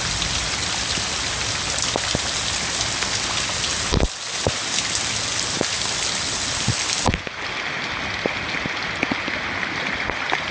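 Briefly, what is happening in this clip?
Steady rain falling on floodwater and soaked ground: a dense hiss dotted with sharp drop ticks.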